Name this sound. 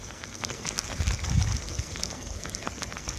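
wind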